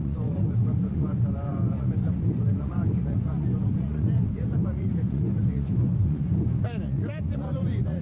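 A man talking over the steady low hum of a car engine running.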